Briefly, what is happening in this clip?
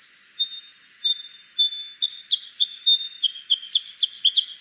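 Black-headed bulbul calling.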